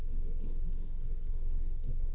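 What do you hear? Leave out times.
Cabin sound of a Volkswagen up! TSI's turbocharged three-cylinder engine and road rumble while driving at speed, with a few faint pops.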